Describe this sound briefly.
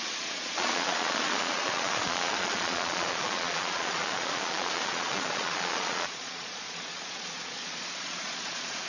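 Shallow stream rushing over a riffle, a steady white-water rush.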